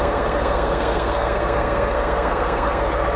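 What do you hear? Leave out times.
Scania 143M truck's V8 diesel running steadily while it drives the loader crane's hydraulics, with a steady whine over the low engine rumble.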